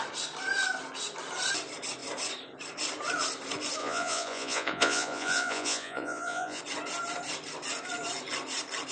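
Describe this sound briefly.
A plane shaving a wooden batten, pushed back and forth along the wood in quick repeated strokes.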